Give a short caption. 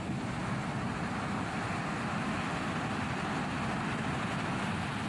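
Ocean waves breaking, a continuous rush of surf that swells and eases in several long surges.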